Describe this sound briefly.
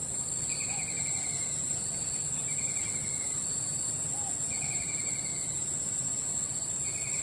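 Steady high-pitched insect drone.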